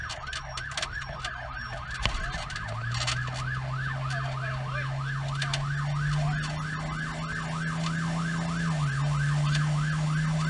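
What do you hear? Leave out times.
Pierce fire engine's siren sounding in a fast, regular up-and-down yelp, heard from inside the crew cab. Under it runs the truck's diesel engine drone, which climbs in pitch and drops back a few times as it shifts gears.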